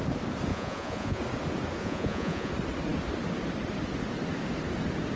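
Rough storm surf from a heavy sea swell washing steadily up the beach, with wind buffeting the microphone in a few brief low thumps.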